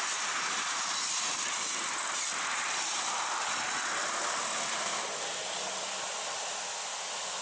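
Fendt 936 Vario and Fendt 714 Vario tractor engines running hard under heavy load while drawing a deep plough through the soil, a steady mechanical noise. About five seconds in it becomes a little quieter.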